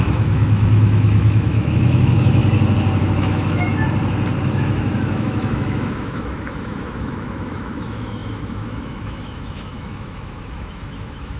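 A low, steady vehicle rumble that fades about five and a half seconds in, leaving a quieter background with a few faint bird chirps.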